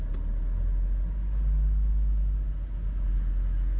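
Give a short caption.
Car engine and tyre rumble heard inside the cabin as the car moves off.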